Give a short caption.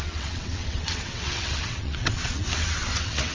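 Car driving, heard from inside the cabin: low engine and road rumble.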